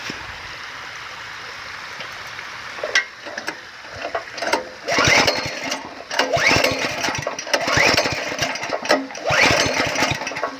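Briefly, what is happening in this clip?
The small petrol engine of a 7 hp Ogawa water pump, not run for a long time, is given a string of short starting attempts.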